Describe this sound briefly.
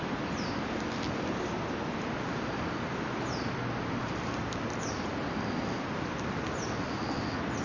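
Outdoor park ambience.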